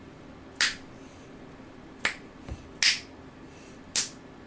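A person snapping their fingers: about four sharp, separate snaps at uneven intervals, roughly a second apart.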